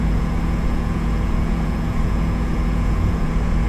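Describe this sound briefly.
A steady deep machine-like hum with several fainter held tones over it, fluttering rapidly in loudness and never changing in character.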